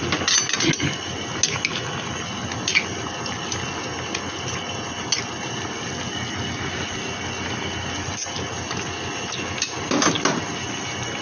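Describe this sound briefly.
Chicken pieces cooking in a pan on the stove, a steady sizzling hiss, with a few sharp clinks now and then.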